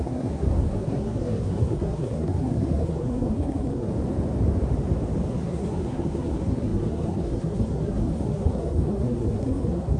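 Ocean surf breaking and washing up the beach, a steady rushing wash, with wind buffeting the microphone as an uneven low rumble.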